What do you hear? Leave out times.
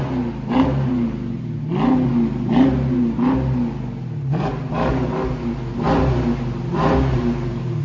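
Dodge Charger V8 exhaust being revved repeatedly with throttle blips, the engine pitch rising and falling again and again.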